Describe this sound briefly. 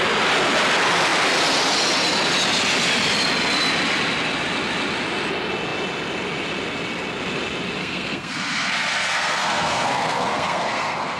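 Aircraft flying past.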